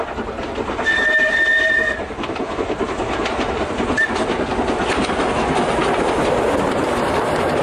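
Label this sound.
steam train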